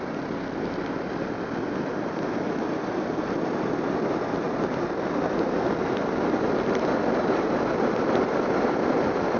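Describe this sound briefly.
Honda VFR750 V4 sports tourer at speed, heard from a camera mounted on the bike: engine, tyre and wind rush on the microphone blend into a steady noisy rush.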